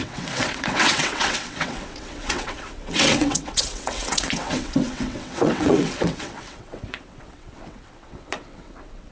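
Paper bag rustling and crinkling as it is handled, with scattered light clicks and knocks; it grows quieter for the last few seconds, leaving a couple of isolated clicks.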